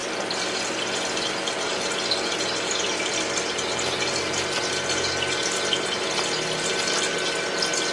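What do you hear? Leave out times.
Saltwater reef aquarium's running water and pump: a steady rush of moving water with a constant hum and a thin whine over it.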